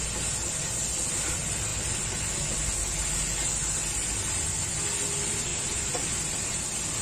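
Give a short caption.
Bok choy, carrots and bacon sizzling in a hot wok as they are stir-fried and tossed with a wooden spatula: a steady frying hiss.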